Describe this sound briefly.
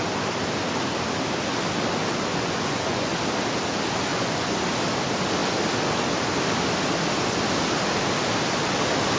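Whitewater of the Breitach river rushing and cascading through a narrow rock gorge.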